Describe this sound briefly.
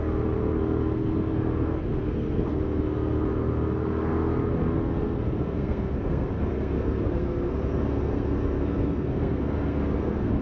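Royal Enfield Continental GT 650's parallel-twin engine running steadily at cruising speed, its even engine note over a dense low rumble of wind and road noise.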